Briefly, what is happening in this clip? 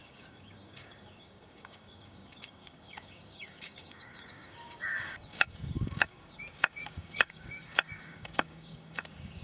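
A large kitchen knife chopping red onion on a thick wooden cutting board.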